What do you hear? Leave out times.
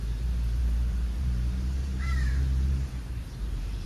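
A crow cawing off and on, about five short, single, falling caws.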